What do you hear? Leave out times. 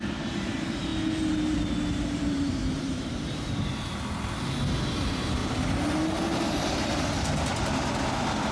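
Diesel engine of a Peterbilt garbage truck driving off, its note rising and falling as it moves through the gears.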